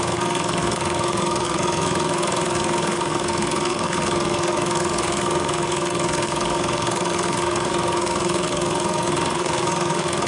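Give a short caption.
Steady, unchanging mechanical hum and hiss with two held tones, one low-middle and one higher. It runs on unchanged through the picture cuts, so it is not the trains shown: regular 8mm film carries no soundtrack.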